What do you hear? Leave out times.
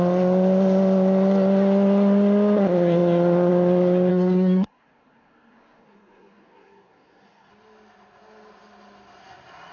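Ford Fiesta rally car at full stage pace on gravel: the engine revs rise and fall through gear changes and corners.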